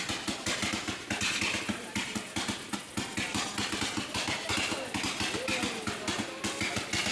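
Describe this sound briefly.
Fireworks display firing continuously.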